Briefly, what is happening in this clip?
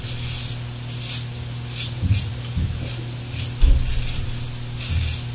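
Double-edge safety razor scraping stubble on the upper lip in short, faint strokes, over a low steady hum.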